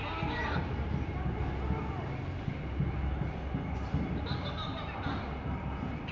Athens. Police radio - Demonstration 05.05.2010